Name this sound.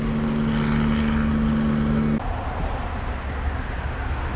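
engine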